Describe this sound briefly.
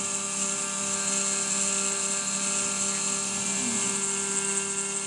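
Desktop CNC milling machine (model 7073) milling aluminium.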